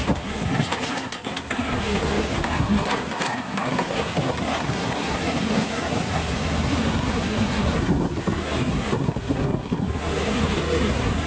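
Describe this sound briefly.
Volvo EC210B tracked excavator's diesel engine running under load as the boom and bucket dig through mud. A steady engine note whose pitch comes up in stretches as the hydraulics work.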